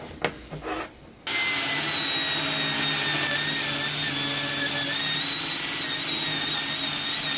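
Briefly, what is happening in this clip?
Small metal parts clicking and clinking.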